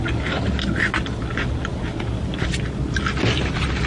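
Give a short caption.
Tortilla chips being crunched and their crinkly bag handled: scattered sharp crunches and crackles.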